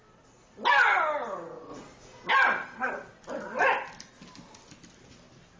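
Beagle puppy barking: one long bark that slides down in pitch, then a quick run of three shorter barks.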